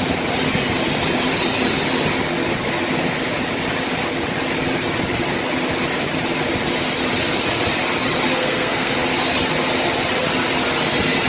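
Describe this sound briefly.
Steady low mechanical hum over a constant hiss, with a higher hiss that swells and fades a few times.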